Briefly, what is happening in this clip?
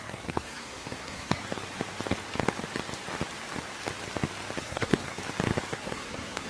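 Heavy monsoon rain falling on floodwater and surfaces.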